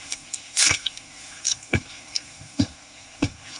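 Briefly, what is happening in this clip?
Small twig fire under a cooking pot crackling: sparse, irregular sharp clicks.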